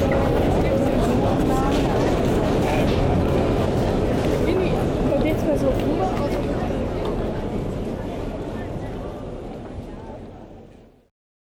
On a tight curve, two tramways circulate into the Groenplaats station.
Antwerpen, Belgium, 4 August